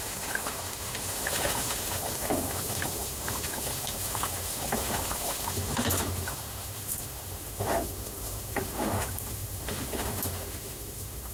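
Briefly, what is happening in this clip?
Thick matar paneer gravy simmering and bubbling in a kadhai while a metal ladle stirs it, with scattered sharp clicks and scrapes against the pan.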